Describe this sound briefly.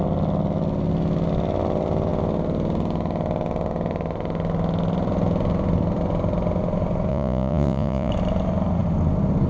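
Car engine idling while stopped at a light.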